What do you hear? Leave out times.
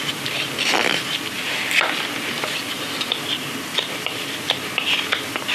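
Straight carving knife cutting into green, wet wood.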